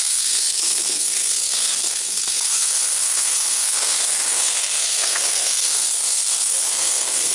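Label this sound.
foam sprayer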